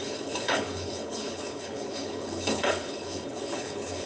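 A nonstick tawa being greased, an eggplant stem dipped in oil rubbed over the pan, with two light clinks of kitchenware about two seconds apart.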